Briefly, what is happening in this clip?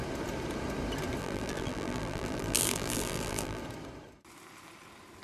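Water pouring over a wide low dam spillway: a loud, steady rush that changes in level several times.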